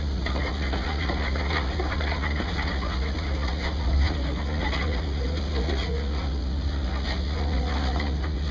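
Wooden spoon stirring and scraping a thick flour, butter and broth dough (choux paste) around a metal saucepan on the stove, with irregular small scrapes and faint sizzling as the dough is beginning to form a ball.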